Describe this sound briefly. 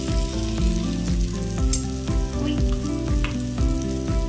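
Slices of aubergine sizzling as they fry in oil in a pan, the sizzle steady throughout.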